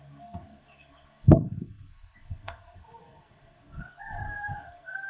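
A sharp knock about one and a half seconds in, the loudest sound, with a smaller click a second later. Drawn-out animal calls follow in the background near the end.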